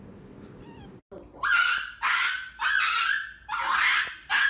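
Small dog screaming in a run of loud, high-pitched yelping cries, about five of them, each roughly half a second long, starting about one and a half seconds in. It is crying out while held for an injection that has not yet been given.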